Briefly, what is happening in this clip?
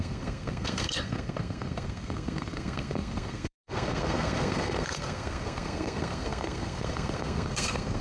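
Steady rain pattering on a camping tarp, with a few sharp cracks from split logs burning in a wood fire.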